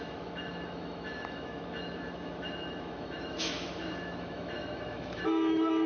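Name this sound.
diesel locomotive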